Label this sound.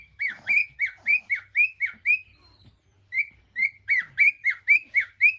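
cockatiel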